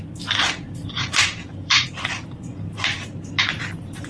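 Kitchen knife dicing soft peeled mango on a plastic cutting board: about eight short, irregular cutting strokes, each ending in a light tap of the blade on the board, the loudest about one and a half seconds in.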